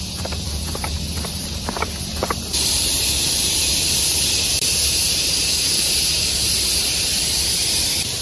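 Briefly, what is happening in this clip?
Steady hissing outdoor ambience with no single clear source.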